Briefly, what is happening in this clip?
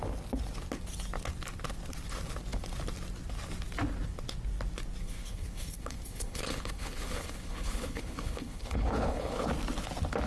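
Dried hearts of pressed Chalkness gym chalk being crushed and crumbled: dry crackling and crunching with many sharp snaps, and heavier crunches now and then.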